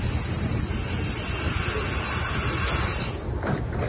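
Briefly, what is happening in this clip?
Refrigerant hissing as the mini split outdoor unit's service valve is cracked open with an Allen wrench, letting it rush into the evacuated line set. Two light clicks come first.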